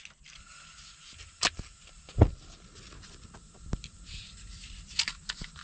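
Portable camping gas stove being lit: a few sharp clicks of the ignition knob, the loudest about two and a half seconds in with a dull thump, as the burner catches.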